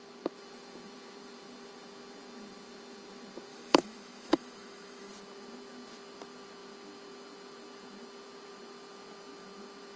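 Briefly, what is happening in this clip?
Steady electrical hum with a faint high whine and hiss.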